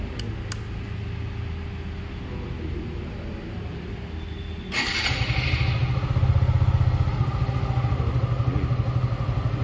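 Suzuki Gixxer 150's single-cylinder engine running. About four and a half seconds in it grows much louder with a quick, even pulse, then eases off near the end.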